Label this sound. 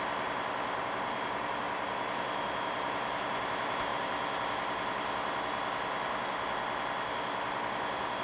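spray rig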